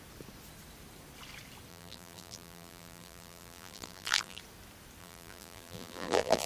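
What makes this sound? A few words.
boat handling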